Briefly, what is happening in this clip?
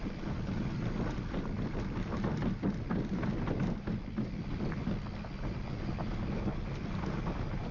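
Wind rushing over the microphone of a camera riding on a mountain bike, with the bike's tyres rolling and the frame rattling and knocking over a rough dirt trail.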